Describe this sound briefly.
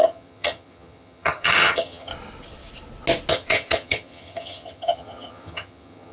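Utensil tapping and scraping against bowls as ground pistachios are emptied from the small bowl of an immersion blender into a mixing bowl: scattered sharp taps and clinks.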